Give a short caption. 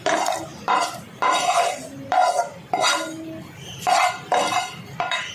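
A spatula scraping sautéed onion and tomato out of a non-stick pan and knocking against the pan rim and a steel mixer-grinder jar: a dozen or so sharp, irregular clacks, each with a short metallic ring.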